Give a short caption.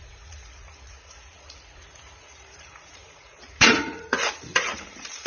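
Chopped onions and green chillies sizzling in hot oil in a metal pan.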